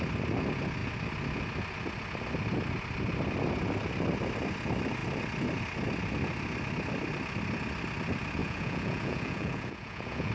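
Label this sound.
engine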